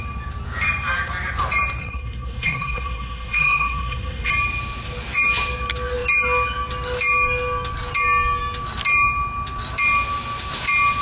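Bell of an arriving Metrolink commuter train ringing steadily, about one strike a second, getting louder as the train pulls into the platform, over the low rumble of the train.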